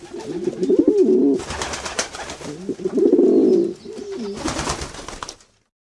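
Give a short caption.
A flock of feral pigeons cooing in overlapping, repeated phrases.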